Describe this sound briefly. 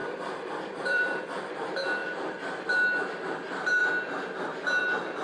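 Large-scale model Br 50 steam locomotive and hopper wagons running past on the track: a steady rumble of motor and wheels on the rails.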